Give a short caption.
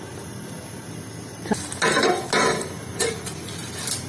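A steel ladle scraping and knocking against the sides of a stainless steel pot while stirring thick carrot halwa to mix in sugar.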